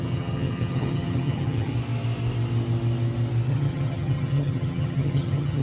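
Electric pump motor running with a steady low hum, circulating antifreeze through a newly charged closed-loop heating circuit.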